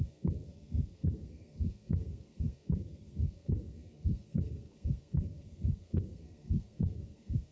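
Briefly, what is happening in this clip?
Recorded heart sounds from a stethoscope, with a regular beat of about 75 a minute and a murmur between the heart sounds.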